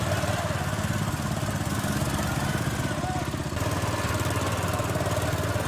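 Small engine of a motorized wheelbarrow running steadily while the barrow carries a load of oil palm fruit bunches, dipping briefly and then running a little louder about three and a half seconds in.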